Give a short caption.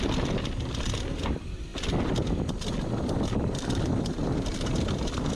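Mountain bike rolling down a dirt trail: tyre rumble and frame and chain rattle over roots and rocks, mixed with wind noise on the camera's microphone.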